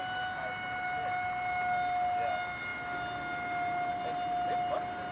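Electric motor and propeller of a small foam-board FPV plane in flight, a steady whine at constant throttle.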